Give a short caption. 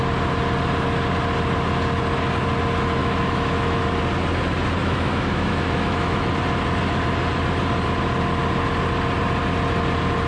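Steady, loud din of a ship's engine room: running engines and machinery making a low drone with a few constant whining tones above it.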